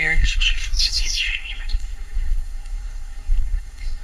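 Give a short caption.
Cowbells clanking on grazing cattle.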